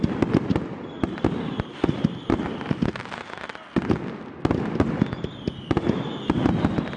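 Consumer aerial fireworks firing in quick succession: dense, overlapping sharp bangs and bursts with no pause. A thin high whistling tone runs through twice, from about a second in and again from about five and a half seconds in.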